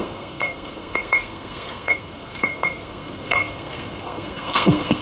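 Small drinking glass tapped lightly, about seven times at an uneven pace, each tap giving a short glassy ring. A louder knock comes near the end.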